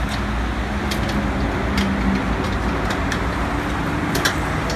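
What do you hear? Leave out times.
Car wash tunnel equipment running: a steady mechanical hum and rumble with sharp clicks scattered through it.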